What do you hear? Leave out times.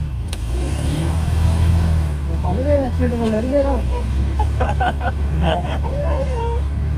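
Motor scooter engine running steadily and picking up as the scooter moves off along a wet, waterlogged paved lane, with the hiss of its tyres on the wet surface.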